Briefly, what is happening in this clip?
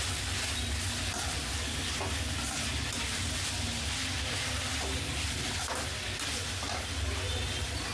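Slotted steel spatula scraping and clinking irregularly against an iron kadai as ivy gourd (tindora) pieces are stirred, over a steady sizzle of the vegetables frying in oil.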